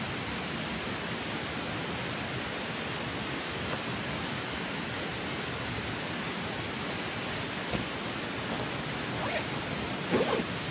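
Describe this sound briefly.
River water rushing: a steady hiss.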